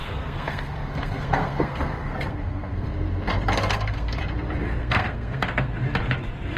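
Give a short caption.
An engine running steadily at a low idle, with scattered knocks and clatters over it.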